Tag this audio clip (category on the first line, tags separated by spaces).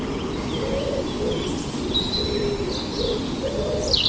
Soundscapes > Nature
weather-data modified-soundscape alice-holt-forest phenological-recording sound-installation nature natural-soundscape artistic-intervention field-recording raspberry-pi data-to-sound soundscape Dendrophone